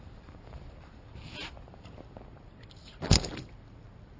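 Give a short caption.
A hooked squid splashing and squirting water at the surface beside a kayak, with a few sharp knocks and splashes.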